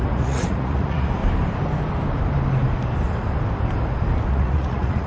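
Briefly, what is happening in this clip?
Steady street-traffic rumble.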